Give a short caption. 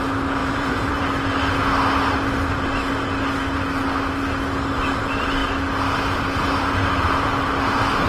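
Jet ski engine running at a steady speed, holding one constant pitch over a broad rush of noise.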